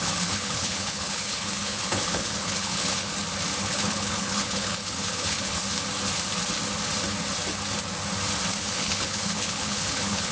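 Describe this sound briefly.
Beef fried rice sizzling in a nonstick wok as a silicone spatula stirs and scrapes it. A steady low hum runs underneath.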